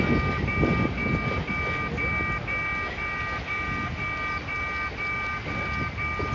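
Level-crossing warning signal sounding its alarm, a repeated beep about twice a second, then stopping shortly before the end. A steady low rumble runs underneath.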